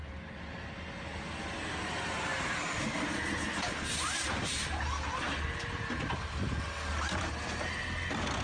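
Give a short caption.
Autocar ACX garbage truck with a McNeilus ZR automated side-loader arm at work: the engine runs steadily while the arm grips, lifts and dumps plastic waste carts, with many sharp clanks and bangs.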